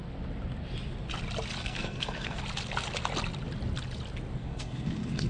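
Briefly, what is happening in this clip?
Wind rumbling on the microphone of a kayak on open water.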